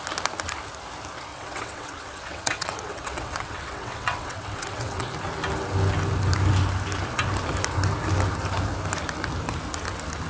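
Light rain: scattered raindrops ticking and pattering on leaves and hard surfaces over a soft hiss. A low rumble swells about halfway through.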